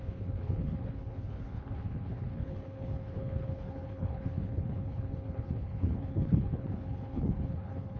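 Large container ship passing close by under way: a steady, gusty low rumble with a constant hum, mixed with wind buffeting the microphone.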